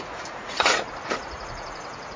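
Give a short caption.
Metal shovel digging and scraping into ash and dirt in a stone fire pit.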